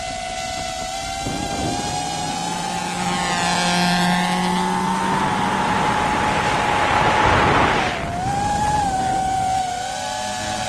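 An FPV drone's motors whine at a steady high pitch while it chases a rally car on a gravel stage. The car's engine runs hard beneath the whine, and a rush of noise swells to a peak about seven and a half seconds in, then drops off sharply.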